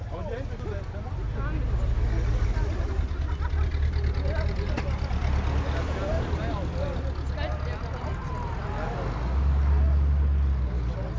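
Deep, low engine rumble of American cars rolling slowly past, a C3 Corvette's V8 among them, swelling as they pass and swelling again briefly near the end. Crowd chatter carries over it.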